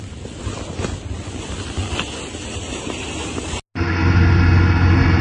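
A faint steady outdoor hiss with a couple of small clicks. After a cut about three and a half seconds in, a compact front-loader tractor's engine runs steadily, heard from indoors through a window.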